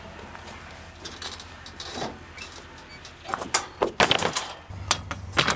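Gypsum drywall sheets being lifted, flexed and slid over one another on a metal utility trailer: a run of knocks, slaps and scrapes, loudest and closest together around three and a half to four and a half seconds in.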